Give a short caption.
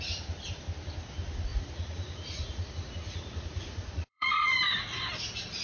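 Sun conure calls.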